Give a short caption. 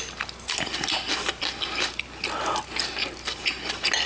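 Eating at close range: chopsticks clicking and scraping against a ceramic dish, with wet chewing of sauced fried pork with kimchi and cheese.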